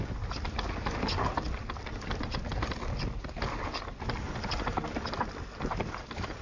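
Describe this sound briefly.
Commencal Meta enduro mountain bike ridden fast down a rough trail: tyres rumbling over dirt and stones.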